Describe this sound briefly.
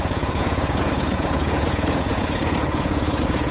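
Miniature steam traction engine running as it is driven, with a fast, steady mechanical beat.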